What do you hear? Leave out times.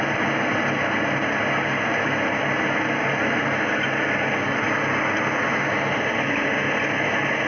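Motor-driven rice hulling mill running with a steady mechanical drone as husked rice pours from its outlet into a plastic tub.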